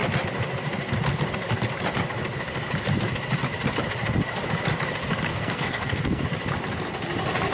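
7¼-inch gauge Fairlie's Patent steam locomotive working steadily along, its exhaust chuffing in a regular beat, with the wheels clattering on the rails. It gets a little louder near the end.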